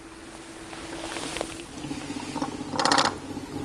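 Electric trolling motor on a bass boat humming steadily; about two seconds in its pitch drops as the motor's speed changes. Near three seconds a short rasping burst is heard over it.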